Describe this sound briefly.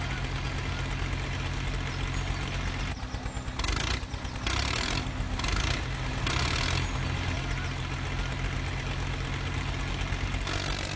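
Tractor engine running with a steady, rapid chugging idle, dubbed over the toy tractor.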